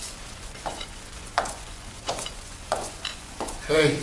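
Footsteps, about one every two-thirds of a second, as a man walks into a room, over a steady low hum.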